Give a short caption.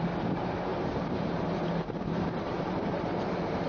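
Steady noise inside a car's cabin with a low steady hum: the engine running while the car is stopped or barely moving.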